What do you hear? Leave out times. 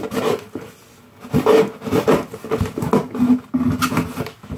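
Cardboard shipping box being opened by hand.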